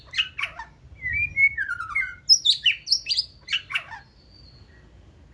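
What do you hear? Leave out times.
White-rumped shama singing.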